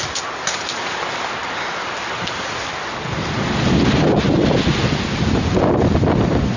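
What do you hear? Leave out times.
Leaves and branches rustling, with twigs crackling, as someone pushes through dense scrub.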